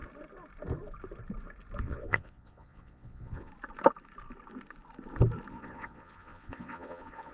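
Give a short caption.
Muffled underwater sound picked up by a GoPro Hero 7 in its waterproof housing: a steady hum with irregular low bumps and knocks as the camera and swimmers move through the water.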